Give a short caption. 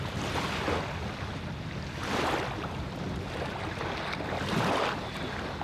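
Small lake waves washing onto a sandy shore.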